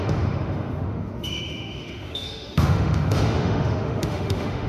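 Volleyballs being struck and bouncing on a sports-hall floor, scattered knocks in a large echoing hall. There is a brief high squeak about halfway through, and the general din comes back suddenly just after it.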